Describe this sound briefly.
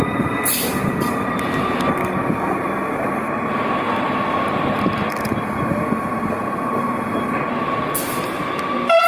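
SNCF CC 6500 electric locomotive moving off and running away along the track, its steady whine slowly falling in pitch over rail rumble.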